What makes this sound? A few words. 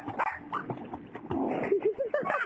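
dog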